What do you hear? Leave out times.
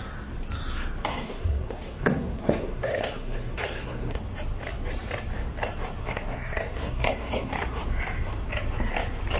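Scissors snipping through a sheet of thin card, a run of quick irregular cuts.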